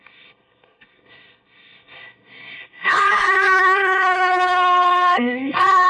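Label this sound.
scream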